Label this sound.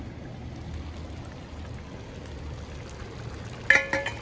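pot lid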